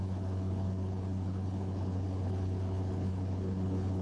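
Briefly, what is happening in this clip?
Steady drone of a light propeller aircraft's engine in flight, heard from on board.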